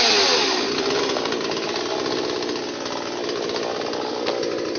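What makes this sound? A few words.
chainsaw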